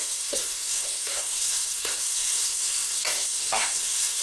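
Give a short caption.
Diced steamed-bun cubes and green onion frying in a nonstick wok, stirred with a wooden spatula: a steady sizzle with repeated scraping strokes of the spatula against the pan.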